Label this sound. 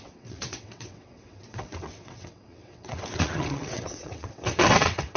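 packing tape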